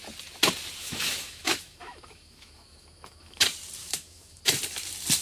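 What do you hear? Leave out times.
Oil palm harvesting work: about ten sharp, irregularly spaced rustling crashes and knocks, typical of palm fronds and fruit bunches being cut and falling.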